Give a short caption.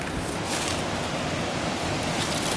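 Steady hiss of sea surf and wind on a rocky shore.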